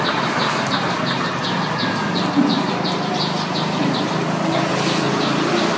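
Rapid, regular high-pitched chirping, about three chirps a second, from a small animal, over a steady background hiss. The chirping fades out about four and a half seconds in.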